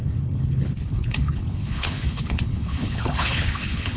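Sounds of fishing from a kayak on open water: a steady low rumble, a few sharp clicks and knocks, and a brief rushing hiss a little past halfway.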